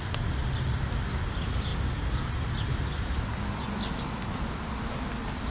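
Outdoor park ambience: a steady low rumble with a few short, scattered bird chirps.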